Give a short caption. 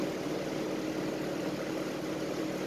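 City transit bus heard from inside the passenger cabin: a steady engine hum while the bus stands still.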